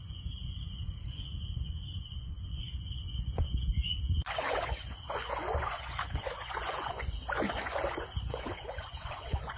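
Feet wading through shallow muddy water, with irregular splashes and sloshes. Before that, about four seconds of low rumble with one sharp knock.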